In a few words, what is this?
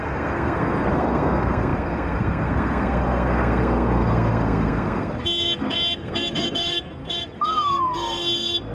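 car horn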